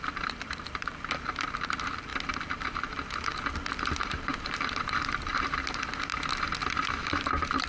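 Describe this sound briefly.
Heavy rain: a steady hiss with dense, irregular ticks of raindrops striking the camera on a moving motorcycle.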